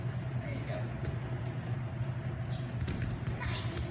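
Room tone of a gymnasium: a steady low hum with faint voices in the background, and a thump near the end.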